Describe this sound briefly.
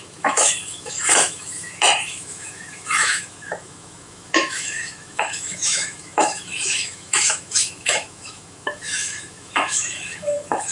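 A wooden spatula scrapes and knocks irregularly against a non-stick kadai as marinated chicken pieces are stirred into hot masala. The oil sizzles underneath.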